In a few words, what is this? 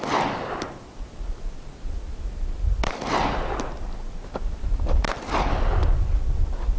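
pistol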